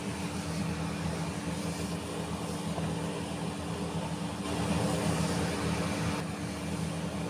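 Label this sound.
machine hum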